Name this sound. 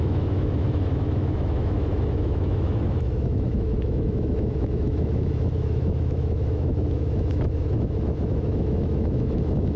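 motorcycle engine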